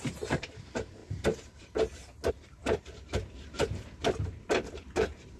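A steady series of sharp knocks, about two a second.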